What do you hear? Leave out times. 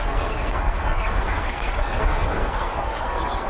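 Outdoor nest-cam ambience with wind rumble on the microphone and a series of short, high bird chirps.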